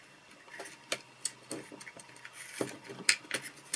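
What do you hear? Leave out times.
Small plastic toy-robot parts and wires being handled on a workbench: scattered clicks and light knocks.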